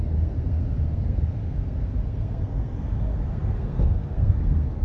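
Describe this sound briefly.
Steady low rumble of a car or pickup driving at road speed, tyre and engine noise heard from inside the cabin.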